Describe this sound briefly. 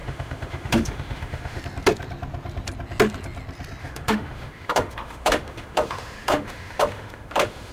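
Axe blows biting into wood.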